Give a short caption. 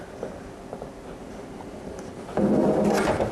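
Hobby-knife blade scoring a clear plastic RC car body along a tape line, a run of short scratchy strokes.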